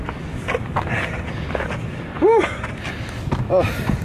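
A man's short voiced 'ooh' of exertion, rising then falling in pitch, about two and a half seconds in, and another 'oh' near the end, as he climbs a steep dirt trail. His footsteps crunch on the dirt throughout.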